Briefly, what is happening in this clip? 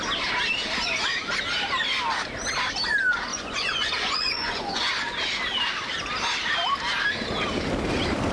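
A large flock of grey parrots calling all at once: a dense, continuous chatter of short rising and falling whistles and squawks.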